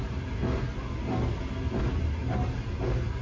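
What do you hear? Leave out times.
Austerity 0-6-0 steam locomotive pulling away.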